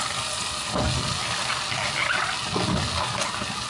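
Cubed eggplant dropping from a colander into a pot of tomato-paste sauce, the pieces landing with a few irregular soft thumps while a wooden spoon stirs them in, over a faint sizzle.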